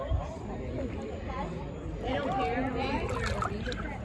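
Voices of people talking and calling out across the water, with no clear words, louder in the second half.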